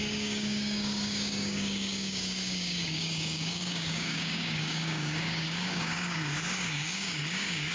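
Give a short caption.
A super stock pulling tractor's turbocharged diesel engine runs flat out under load as it drags the weight sled.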